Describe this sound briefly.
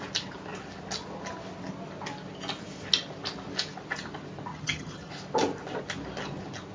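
Close-miked eating by hand: fingers mixing and pressing rice and fish on a steel plate, with chewing, heard as a steady run of small wet clicks.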